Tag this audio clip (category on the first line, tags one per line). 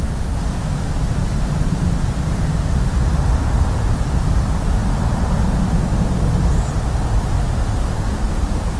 Soundscapes > Nature
alice-holt-forest
artistic-intervention
data-to-sound
modified-soundscape
natural-soundscape
soundscape
weather-data